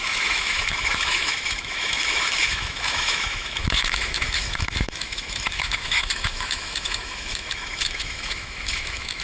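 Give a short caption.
People wading and splashing through shallow swamp water and wet grass, heard close on a body-worn camera's microphone.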